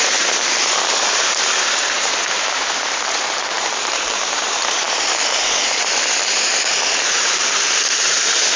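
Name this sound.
rain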